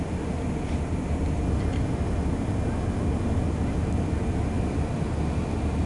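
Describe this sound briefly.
Steady outdoor background rumble: a low, even noise with no voices or distinct events.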